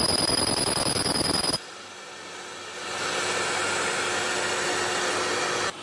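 Hand-held pulsed laser cleaner ablating rust off steel: a loud, dense crackling buzz with a steady high whine, which stops abruptly about two seconds in. A quieter steady hiss follows and cuts off near the end.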